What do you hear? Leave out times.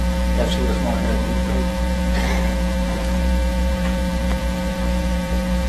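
Steady electrical mains hum with several overtones.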